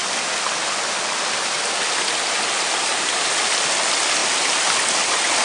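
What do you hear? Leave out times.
Mountain stream rushing and splashing over boulders in small cascades, a steady, even rush of water.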